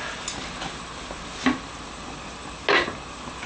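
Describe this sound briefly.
Wok lid and cookware clanking as blanched lamb bones are moved from an iron wok to a clay pot.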